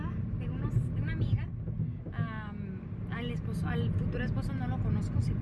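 Steady low road and engine rumble inside a moving car's cabin, with a person talking over it.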